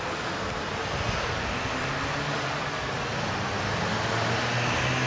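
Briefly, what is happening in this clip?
Street traffic noise with a motor vehicle's engine growing gradually louder, as if approaching.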